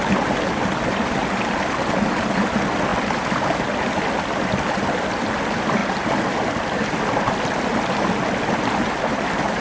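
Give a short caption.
Flowing stream: an even, unbroken rush of running water.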